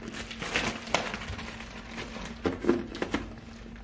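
Thin plastic shrink wrap being peeled and torn off a laptop box: irregular crinkling with small clicks.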